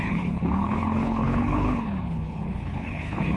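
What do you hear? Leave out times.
Polaris ATV engine running under the rider on a trail.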